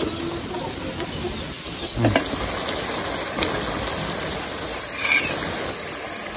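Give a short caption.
A wooden spatula stirring curry in a steel pan, with a few dull knocks against the pan.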